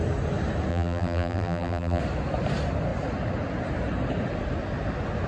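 Steady traffic noise from a busy multi-lane freeway: tractor-trailers and cars passing, engines and tyres on the pavement, with a short thump near the end.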